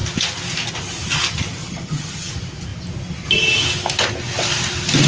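Gloved hands kneading and folding a sticky mass of pulled sugar syrup and roasted flour for patisa, with a few faint handling knocks. A brief steady tone sounds about three and a half seconds in, and louder background noise comes in near the end.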